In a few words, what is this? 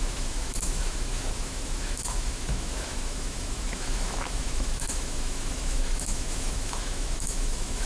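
computer mouse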